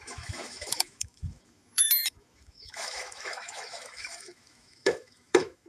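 Water poured from a plastic jug into a plastic basin, splashing in two spells. Between the pours there is a short, loud, shrill tone, and near the end two sharp knocks.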